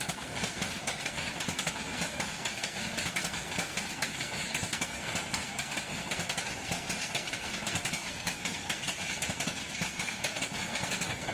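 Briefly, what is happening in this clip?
A diesel-electric locomotive passes close by with its engine running.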